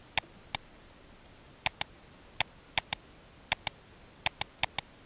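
Computer mouse button clicking, about fifteen sharp clicks at an uneven pace, many in quick pairs, over a faint hiss.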